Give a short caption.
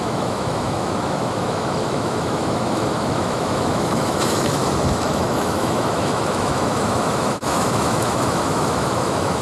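Steady wind noise on the microphone.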